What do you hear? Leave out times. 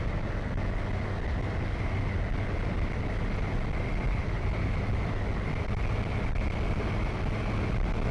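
Motorcycle riding along at steady speed: wind rushing loud and steady over the microphone, with the engine and road noise underneath.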